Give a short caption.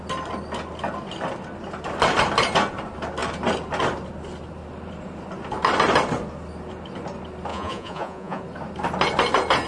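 Hydraulic rock breaker on a Tata Hitachi excavator hammering rock with rapid blows.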